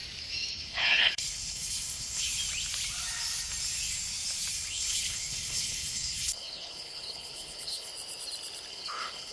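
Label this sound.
forest ambience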